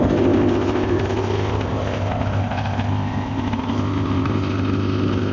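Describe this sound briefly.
Lifted Ford mud truck's engine running hard under load while dragging a weighted pull sled. Its pitch rises and falls several times as the throttle is worked.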